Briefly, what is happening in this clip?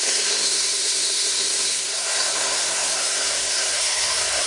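Hypertherm Powermax30 XP plasma cutter torch cutting a round hole in a 3-inch steel exhaust pipe.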